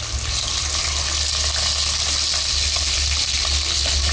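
Pieces of boal fish sizzling in hot oil in a wok as they finish frying, with light scrapes of a plastic spatula lifting them out. The sizzle grows louder about one and a half seconds in, over a low steady hum.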